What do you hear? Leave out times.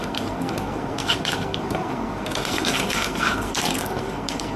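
Sour yogurt being scraped out of small plastic cups into a bowl of water with a wire whisk. The whisk scrapes and clicks against the cup in bunches of short strokes, with a few soft drips.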